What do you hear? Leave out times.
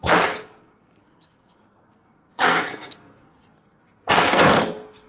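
A series of about ten separate knocks and scrapes on a steel worktop, with gaps between them, as gloved hands handle a soft dough and press cherry tomatoes into it. Two of the knocks are louder thuds.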